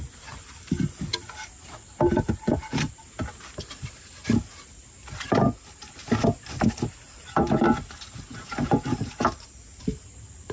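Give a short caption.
Wooden poles and branches being handled and knocked together in irregular sharp knocks and cracks while a raised sleeping platform is built from forest wood.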